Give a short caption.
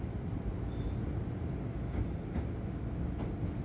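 Interior running sound of a JR East 205 series 1100-subseries electric train, heard from its motor car: a steady rumble of wheels on rail under a faint traction-motor hum.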